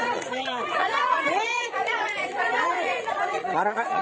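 A group of people's voices talking and calling out over each other, excited, with pitch swooping up and down.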